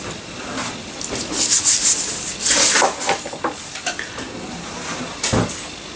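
Hands pressing and rubbing a pastry pie lid down on a floured wooden board: two short bursts of rubbing and scraping about one and a half and two and a half seconds in, then a single dull knock near the end.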